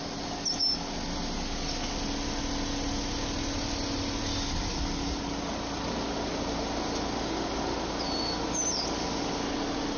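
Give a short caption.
Trane XV variable-speed heat pump outdoor unit running in heat mode: a steady hum with a low held tone. Birds chirp faintly a few times.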